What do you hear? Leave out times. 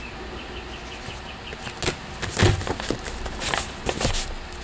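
Tarot cards being handled as a card is drawn from the deck: a few short card snaps and taps.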